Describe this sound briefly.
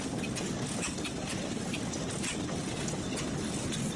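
Several vintage stationary engines with large flywheels running together, a steady clatter of many fast, overlapping knocks and exhaust beats.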